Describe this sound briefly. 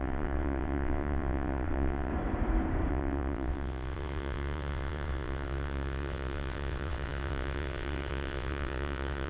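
Jet airliner engines running.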